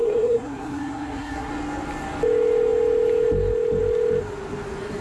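Telephone ringback tone of a call going through: a steady beep about two seconds long that stops, then sounds again about two seconds later, over a low background drone.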